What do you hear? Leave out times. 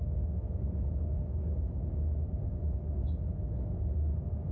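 Freight locomotive running, heard inside its cab: a steady low rumble with a constant hum, and now and then a faint tick.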